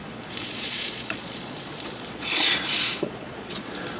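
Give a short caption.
Light clicks and taps of a soldering iron and a small file against HO-scale model rails in a metal turnout jig while the rail joints are soldered, with a few short hisses in between.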